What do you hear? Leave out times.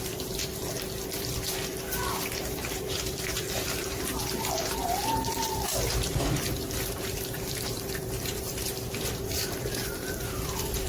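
Golden retriever puppies eating mushy food from stainless steel saucer pans.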